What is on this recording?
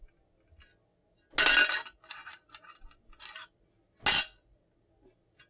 Sound effects > Objects / House appliances
tin can lid
Picking up and dropping a metal lid of a tin can on a countertop multiple times.